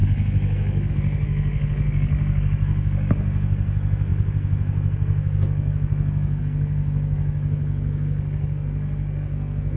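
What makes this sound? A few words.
vehicle engine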